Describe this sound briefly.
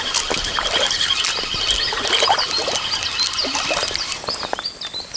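A hooked fish, likely a roach, being reeled in on a feeder rod and brought to the shallows.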